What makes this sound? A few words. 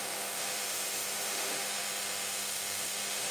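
TIG welder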